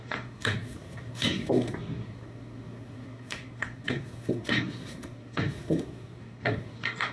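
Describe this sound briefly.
Irregular sharp clicks and knocks of hands and a plastic rolling pin working a thin sheet of fresh pasta dough on a granite countertop.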